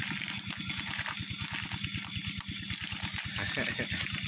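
Steady rain hiss over a fast, even, low pulsing hum, with small clicks and clinks of things being handled.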